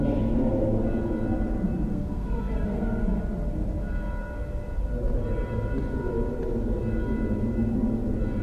Via S. Giovanni, Saluzzo CN, Italia - Bells from the inside of S. Giovannis Church
Recorded with a Tascam DR-700 in a Church S. Giovanni, APM PLAY IN workshop 2016. First Day
Saluzzo CN, Italy, October 2016